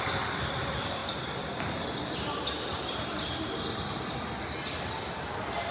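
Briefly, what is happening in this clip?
Voices of players and spectators echoing in a large gymnasium, with a basketball bouncing on the hardwood court now and then.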